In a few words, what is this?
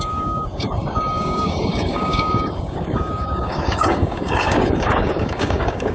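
backup alarm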